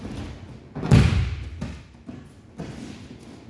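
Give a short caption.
Bodies landing on padded dojo mats in aikido breakfalls.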